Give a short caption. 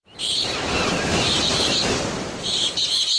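Birds chirping in short repeated bursts over a steady rushing wash of outdoor noise.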